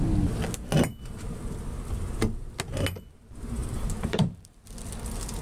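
Handling noise from a phone camera being swung about: rustling and several sharp knocks, with brief dropouts.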